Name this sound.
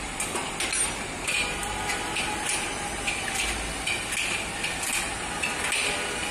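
drill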